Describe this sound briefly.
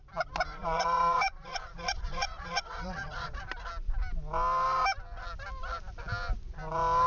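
Canada geese honking, many short calls in quick succession and overlapping, as a flock circles in low overhead.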